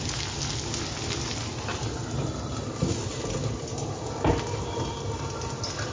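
Oats pancake batter sizzling faintly in ghee on a tawa. About four and a half seconds in comes a single knock as a glass lid is set down over the pan.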